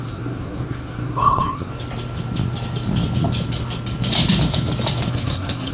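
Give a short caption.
Small dogs playing on a hard floor: bouts of scuffling and clicking, a brief high whimper.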